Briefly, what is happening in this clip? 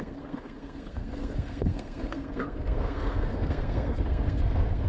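Norco Torrent steel hardtail mountain bike rolling down a dirt trail: wind buffeting the camera microphone over tyre noise and a steady hum, with scattered knocks and rattles from the bike over bumps.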